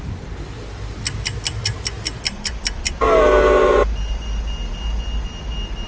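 Bicycle freewheel ticking rapidly as the rider coasts, then a loud horn-like blare lasting under a second. A thin steady high whine follows and rises in pitch near the end.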